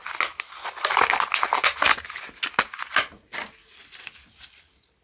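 Plastic blister and card backing of a Matchbox blister pack crinkling and tearing as it is pried open by hand. The crackle is densest for the first three seconds, then thins to a few scattered clicks.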